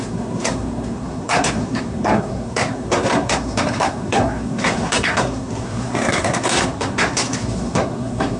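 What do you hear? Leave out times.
Raindrops hitting the studio roof.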